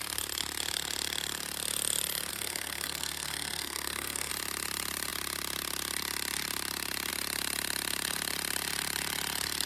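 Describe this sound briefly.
Cordless impact wrench hammering steadily as it screws a 46-inch PE46-Hex helical earth anchor into gravel ground, with the tool's rattling growing louder in stretches.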